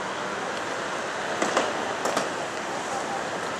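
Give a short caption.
Steady city street traffic noise.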